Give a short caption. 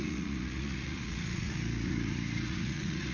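A steady engine hum with a hiss over it, from a motor running nearby.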